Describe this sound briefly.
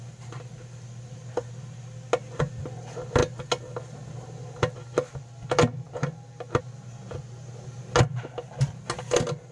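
Sharp metal clicks and knocks, irregular and scattered, from a steel concealed cabinet hinge being pressed and clipped onto its mounting plate and worked by hand. A steady low hum runs underneath.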